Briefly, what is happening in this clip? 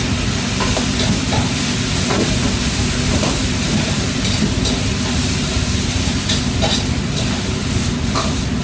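Food sizzling and frying in several woks while metal utensils stir and scrape through it, with scattered clanks against the pans.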